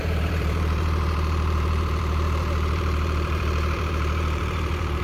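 Sonalika DI 35 tractor's diesel engine idling steadily, with a deep, even hum and no change in speed.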